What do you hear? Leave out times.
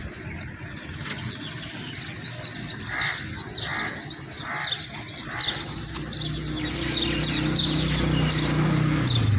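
A cow being milked by hand into a steel pail: rhythmic squirts of milk hitting the pail, one after another.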